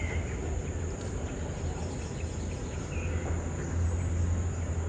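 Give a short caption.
Distant Komatsu hydraulic excavator's diesel engine as a steady low drone, under a steady high insect buzz.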